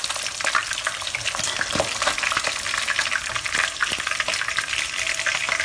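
A block of egg tofu shallow-frying in hot oil in a wok, a steady crackling sizzle, while it is turned over with chopsticks and a wooden spatula. There is one sharper click about one and a half seconds in.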